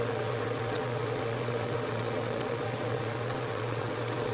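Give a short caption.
Chocolate enrobing machine running: its motor, pump and conveyor give a steady mechanical hum.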